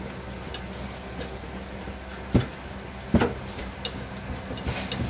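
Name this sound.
water heater parts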